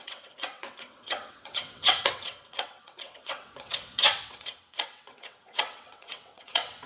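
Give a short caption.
Jack-driven shop press pressing an upper control arm bushing into its control arm: rapid, irregular clicking and ticking over a steady low hum.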